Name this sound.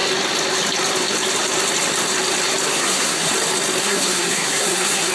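aquarium filter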